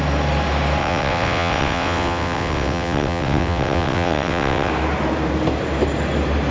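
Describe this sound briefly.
KiHa 47 diesel railcar pulling out past the platform: its diesel engine drones low and steady while the wheels click over the rail joints.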